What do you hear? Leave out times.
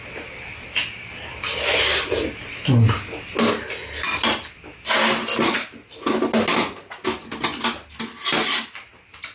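Metal spoons and chopsticks clinking and scraping against a frying pan and rice bowls during a meal.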